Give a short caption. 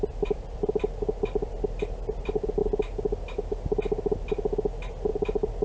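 Camera autofocus motor hunting back and forth: clusters of rapid clicking with pauses between them, and a faint regular tick running under it.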